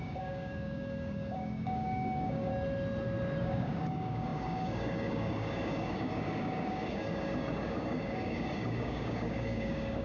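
Passenger train of the high-speed-rail feeder service passing close over a level crossing, its wheels and running gear rumbling, building about one and a half seconds in. Under it the crossing's warning alarm keeps sounding, a repeating two-tone call that alternates between a lower and a higher note about once a second.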